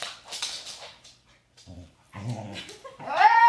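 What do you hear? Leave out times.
Husky "singing".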